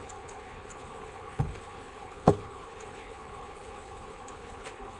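Two short knocks about a second apart, the first dull and low, the second sharper, over a steady electrical hum with faint ticking.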